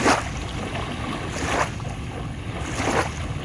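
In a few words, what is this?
waves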